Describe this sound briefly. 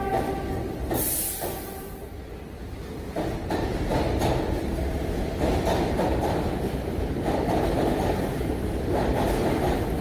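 New York City subway train pulling out of the station.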